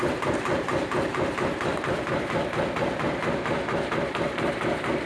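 Sawdust briquetting machine running under load, its motor and press making a steady mechanical drone with a fast, even knocking rhythm.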